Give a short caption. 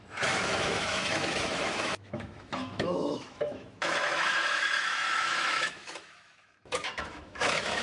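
Cordless reciprocating saw cutting through a steel exhaust pipe to free a muffler for removal.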